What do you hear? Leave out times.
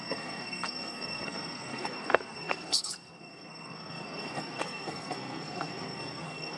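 A steady high-pitched whine held at two pitches.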